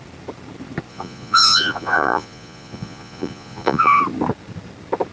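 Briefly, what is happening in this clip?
Young kittens, about three and a half weeks old, mewing faintly.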